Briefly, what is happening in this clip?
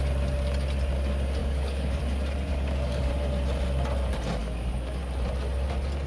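Kubota L5018 diesel tractor running steadily, its rotary tiller churning soil with a gritty, clattering noise and scattered clicks over the engine's low drone.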